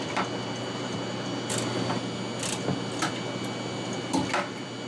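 Short sharp plastic clicks and knocks from a small electric pump and its pipe fitting being handled and seated in a plastic sump box, about seven in all, with a loud pair at the start and another close pair near the end.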